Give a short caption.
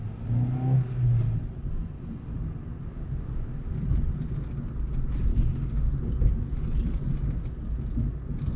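Acura RSX driving, heard from inside the cabin: a steady low rumble of engine and road noise that swells and eases with speed.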